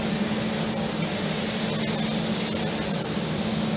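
Automotive paint spray gun hissing in several short spurts, over the steady hum of the paint booth's fans.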